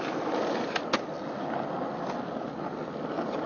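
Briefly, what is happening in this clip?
Skateboard rolling on asphalt, a steady rumble of the wheels, with a few sharp clacks.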